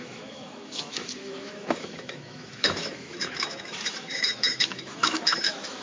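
Tableware clinking as pieces are handled and knocked together: a few scattered clinks, then a quick run of sharp, briefly ringing clinks starting about three seconds in.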